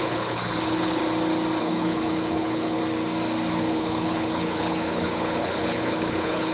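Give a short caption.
A rack of Copeland refrigeration compressors running together: a loud, steady mechanical hum with several held tones, one of them a strong mid-low drone.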